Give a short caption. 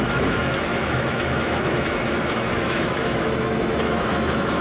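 Colour office copier starting a copy job: a few short faint beeps and clicks.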